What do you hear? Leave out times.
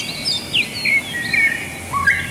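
Many birds chirping and singing in quick, overlapping calls over the steady rush of a waterfall and stream.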